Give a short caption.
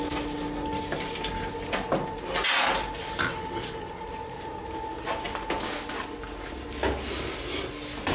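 Scattered faint knocks and clicks in a quiet room.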